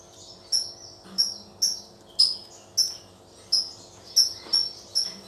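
A small bird chirping repeatedly: about ten short, high, slightly falling notes, roughly two a second, over a faint steady hum.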